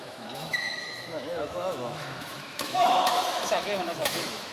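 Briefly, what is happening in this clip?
Badminton doubles rally: sharp racket hits on the shuttlecock and thuds of players' feet on the court, with players' shouts and voices, echoing in a large hall.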